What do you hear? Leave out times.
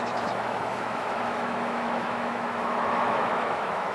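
Steady outdoor machine drone and rumble of a port.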